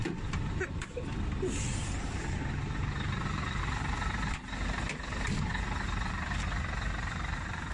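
Scania 113M 320 truck's 11-litre straight-six diesel idling steadily. A few clicks and knocks come from the cab door being worked in the first second, and two sharper knocks come about four and a half and five and a half seconds in.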